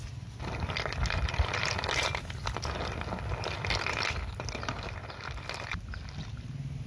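Crackling, crunching rustle of dry material being handled or trodden on, starting just under a second in and stopping about six seconds in.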